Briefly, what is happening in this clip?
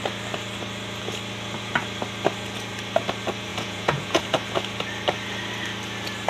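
Hands handling a cardboard phone box, giving irregular taps and knocks, some in quick clusters, over a steady low hum.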